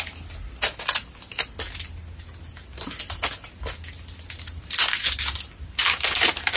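Small jewelry packet crinkling as it is handled and opened, in scattered bursts of short crackly rustles, busiest about five seconds in and again near the end.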